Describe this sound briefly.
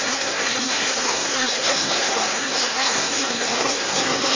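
Warm tap water running steadily through a plastic hose, filling the water bath of a Jobo CPE2 film processor.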